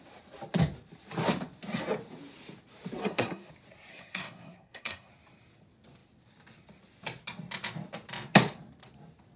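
Knocks and rubbing against a wooden toy chest as a child moves inside it and lowers its hinged wooden lid, which shuts with a thump near the end.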